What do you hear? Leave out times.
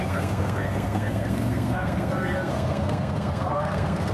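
Engines of a pack of winged dirt-track modified race cars running around the speedway: a continuous loud drone whose pitch rises and falls as the cars accelerate out of the turns and pass.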